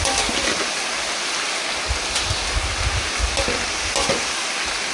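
Tortilla chips sizzling as they deep-fry in very hot oil in a steel disco pan, a steady hiss. A slotted metal skimmer stirs them and clinks sharply against the pan three times in the first half.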